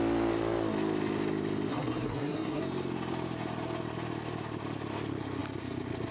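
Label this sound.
dirt bike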